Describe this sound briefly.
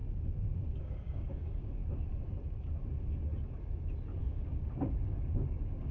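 Passenger train running: a steady low rumble of the carriage rolling on the rails, heard from inside the car.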